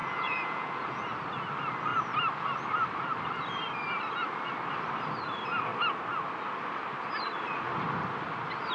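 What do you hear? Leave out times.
A large flock of birds calling continuously in a dense, overlapping chorus of short honking and chattering calls, over a steady wash of sea on the rocks below.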